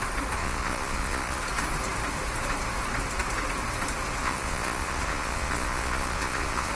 rain in house
愛知 豊田 rain